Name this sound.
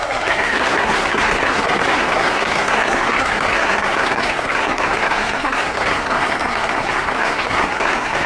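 audience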